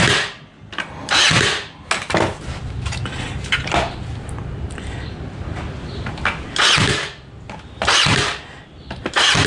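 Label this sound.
stapler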